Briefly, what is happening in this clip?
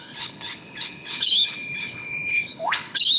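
Birds chirping and calling, among them an eastern whipbird.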